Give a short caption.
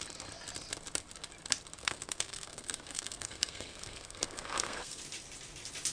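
Kindling catching in a wood stove, crackling and popping with irregular sharp snaps.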